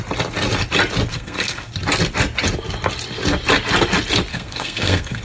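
Half a lemon being pressed and twisted by hand on an orange plastic reamer juicer set over a glass jar. The sound is a run of irregular short scrapes and clicks as the rind grinds against the ridged cone.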